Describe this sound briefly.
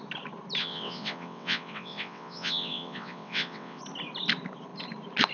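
Songbirds chirping and calling throughout, over a faint steady tone, with many sharp short clicks.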